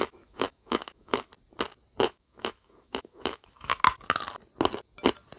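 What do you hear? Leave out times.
Close-miked crunching and chewing of a brittle, crunchy food.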